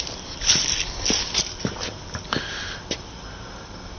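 Footsteps of a person walking backward over ground strewn with dry leaves: about five steps, a little over half a second apart, growing fainter near the end.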